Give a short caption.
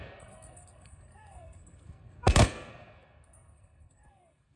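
Honor guard rifle team firing the volleys of a funeral rifle salute.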